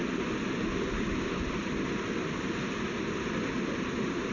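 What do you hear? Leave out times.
Steady rushing background noise, even and unbroken.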